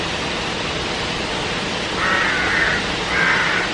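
A crow cawing twice, about two and three seconds in, each a short rough call, over a steady background hiss.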